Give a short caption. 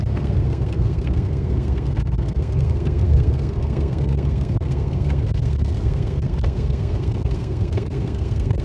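Steady low rumble of a car driving on a rain-soaked highway, heard from inside the cabin, with rain on the windscreen.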